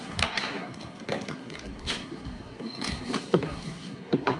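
Clear plastic shrink-wrap crinkling and crackling in irregular bursts as it is peeled off a phone's cardboard retail box, with a few sharp knocks of the box being handled on the table.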